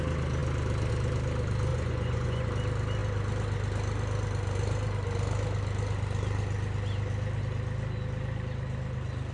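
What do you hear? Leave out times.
Mahindra tractor's diesel engine running steadily while pulling a tine cultivator through a field.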